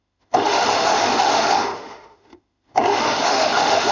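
Starter cranking the 8 HP Briggs & Stratton single-cylinder engine of a lawn tractor in two bursts of about a second and a half each, with a fast even pulsing of compression strokes. The engine turns over but does not fire.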